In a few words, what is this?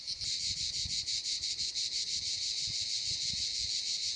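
cicada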